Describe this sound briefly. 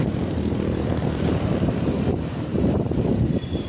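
Road noise heard from a moving bicycle.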